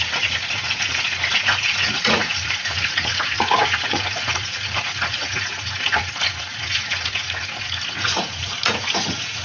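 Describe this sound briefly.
Marinated chicken livers sizzling in hot oil in a non-stick frying pan.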